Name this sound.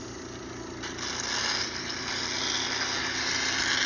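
dental equipment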